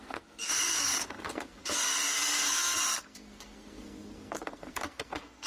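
Power drill-driver with a hex bit backing screws out of a pressure washer's plastic housing: three steady motor runs, the middle one the longest, with clicks and knocks of the bit and plastic case in between.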